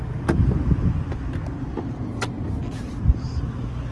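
Pickup truck cab door being opened by its chrome handle: sharp latch clicks and knocks, then a heavy low thud about three seconds in, over a steady low rumble.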